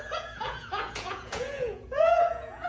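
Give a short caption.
A person laughing in a run of short bursts.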